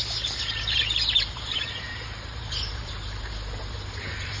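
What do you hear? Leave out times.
Budgerigars chirping now and then in short, scattered calls over a steady low hum.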